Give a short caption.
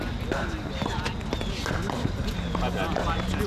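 Pickleball paddles hitting a plastic ball: sharp, irregular pops from this court and the neighbouring courts.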